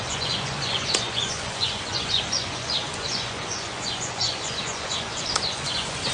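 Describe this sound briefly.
A small bird chirping over and over in quick short notes, with a couple of sharp snaps of willow branches being broken off by hand.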